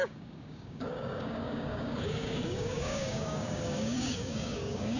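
FPV racing quadcopter's brushless motors and propellers spinning up about a second in, their whine rising and falling in pitch as the throttle changes.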